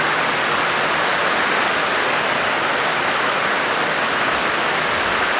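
Steady rush of creek water spilling over a low rock ledge.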